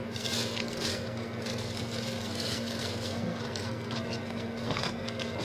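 Rustling of a plastic sauce packet and cardboard food boxes as food is handled, over a steady low electrical hum.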